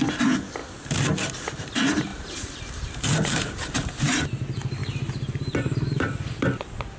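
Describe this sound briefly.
Kitchen knife cutting and chopping vegetables and herbs on a wooden chopping board.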